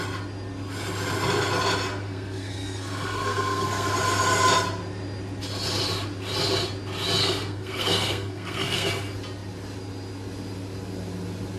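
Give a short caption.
Hand-held pad pressed against a large wooden log spinning on a wood lathe, giving a rasping rub over the lathe motor's steady hum. The rubbing swells and fades in rhythmic strokes for stretches, between steadier stretches.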